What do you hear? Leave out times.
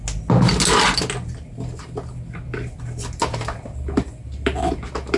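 Sharp metallic taps on a small table-fan motor.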